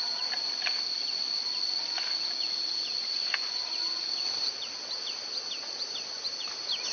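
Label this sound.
insects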